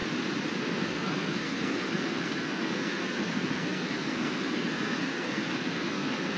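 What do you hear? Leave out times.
River water rushing steadily over shallow rapids, an even noise that holds at one level.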